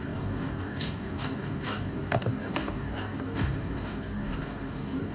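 A person chewing and crunching raw leafy greens close to the microphone, in a run of short crisp bites densest between about a half and two and a half seconds in, with a few light clicks over a low steady hum.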